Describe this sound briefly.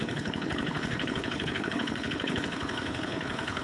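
Single-cylinder diesel engine of a two-wheel walking tractor chugging steadily under load as it pulls a trailer of rice sacks, its pitch wavering as the load changes.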